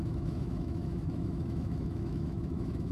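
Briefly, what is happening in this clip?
Steady low drone of tyre and engine noise inside a car cruising at highway speed.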